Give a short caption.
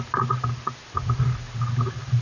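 Spinning reel being wound and the rod worked while jigging from a kayak: light irregular clicks and knocks over a low rumbling that comes and goes.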